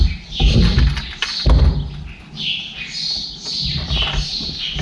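Small birds chirping over and over, short high chirps falling in pitch, with one sharp knock about a third of the way in.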